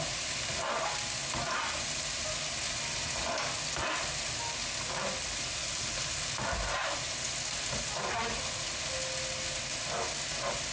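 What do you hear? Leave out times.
Vegetables sizzling in hot oil in a frying pan, a steady hiss, with a dozen or so short scrapes and taps of a knife sliding chopped ginger off a plastic cutting board into the pan.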